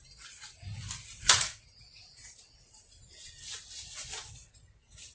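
Hands handling a deep-fry thermometer and its wrapping: light rustling and small clicks, with one sharp click about one and a half seconds in.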